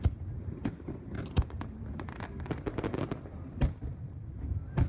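Aerial firework shells bursting: a string of loud single bangs a second or more apart, with clusters of quicker crackles between them.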